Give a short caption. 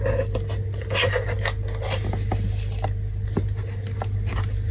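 Fingernails picking at and peeling dried glue off a white tray: scattered soft scratches, crackles and small clicks, over a steady low hum.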